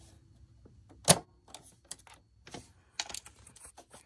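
Small clicks and taps of sewing-machine parts being handled around the presser foot, with one sharp, louder click about a second in.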